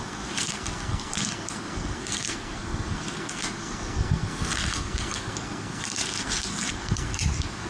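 Plastic courier bag crinkling and crackling as it is torn open, with irregular sharp snaps.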